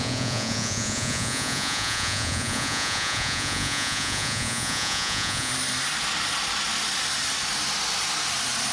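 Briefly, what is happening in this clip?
Light super stock pulling tractor's turbocharged engine running hard under load while pulling the sled.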